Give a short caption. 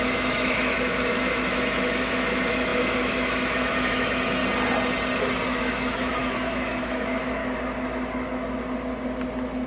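Milltronics Partner T-17 CNC lathe running, its spindle turning a bar while the tool cuts a stepped end on it: a steady machine whine and hum.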